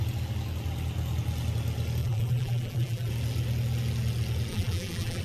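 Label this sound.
tractor engine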